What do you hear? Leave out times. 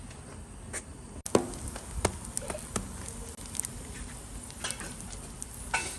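Flatbreads cooking on a steel flat-top griddle with a faint, steady sizzle. A metal spatula clicks and scrapes against the griddle plate several times.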